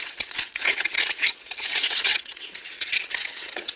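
Crinkling and rustling of clear plastic packaging being handled and pulled off a small hard plastic toy gift box, with many sharp clicks. Dense for the first two seconds or so, then sparser and quieter.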